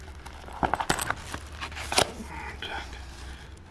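Handling of a laptop bag: a few sharp clicks and clinks from the metal clip of its carry handle being fastened, about a second in and again about two seconds in, with soft rustling of the bag.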